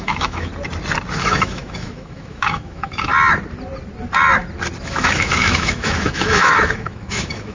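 Newspaper wrapping crinkling and rustling as a toy is unwrapped and handled, with a few short bird calls in the background, the loudest about three and a half, four and a half and nearly six and a half seconds in.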